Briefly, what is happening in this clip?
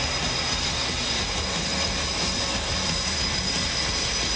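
Boeing F/A-18F Super Hornet's twin turbofan engines idling on the ramp: a steady, loud jet noise with a high whine held over it.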